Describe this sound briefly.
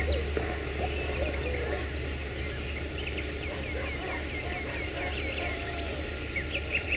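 Low, steady engine hum of a departing orange diesel-hydraulic (LDH) locomotive, slowly fading.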